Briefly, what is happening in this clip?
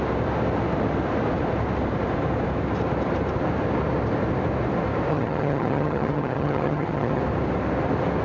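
Steady cabin noise of a jet airliner in flight.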